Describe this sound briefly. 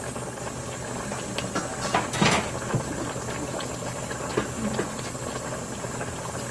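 Stainless steel pot of coconut-milk stew with bamboo shoots and shrimp simmering on the stove, giving a steady bubbling hiss.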